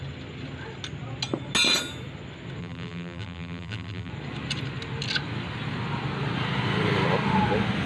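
Steel hand tools clinking against a motorcycle's clutch assembly, with one loud ringing metal clank about one and a half seconds in. A rushing background noise grows louder toward the end.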